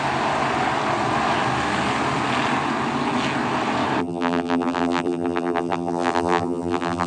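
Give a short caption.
Several BriSCA F1 stock cars' V8 engines running together, loud and steady with no big revs or pauses.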